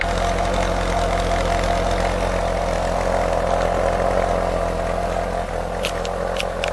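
Chevrolet Corvette Grand Sport's LS3 V8 idling steadily, heard close to its quad exhaust tips.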